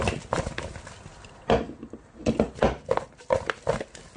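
Pieces of raw plantain tossed in a bowl to spread the salt through them: a run of short knocks and thuds as the slices tumble against each other and the bowl.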